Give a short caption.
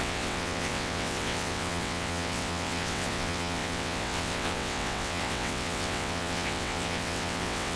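Gentle rain falling steadily, an even hiss dotted with scattered ticks of single drops landing close by.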